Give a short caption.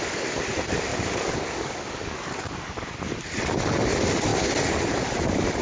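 Rough lake waves breaking and washing up a pebbly shore, with wind buffeting the microphone.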